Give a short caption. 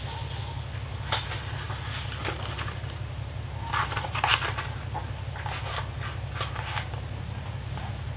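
Pages of a hardcover book being turned and handled: scattered paper rustles and light taps over a steady low hum.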